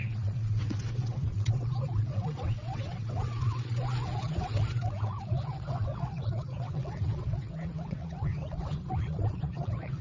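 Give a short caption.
Guinea pigs eating lettuce leaves together: a steady patter of munching and leaf rustling, with short soft squeaks scattered through.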